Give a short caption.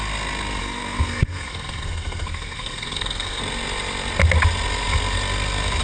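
Rotax 125 single-cylinder two-stroke kart engine heard onboard as the kart pulls away and accelerates onto the track.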